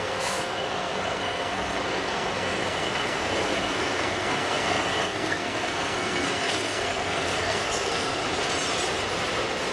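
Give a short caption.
Freight train of open coal wagons behind an EWS Class 66 diesel locomotive rolling past: a steady loud rumble and clatter of steel wheels over the rail joints.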